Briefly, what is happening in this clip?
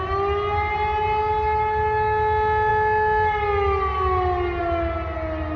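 Civil defence siren sounding Austria's 'Alarm' signal.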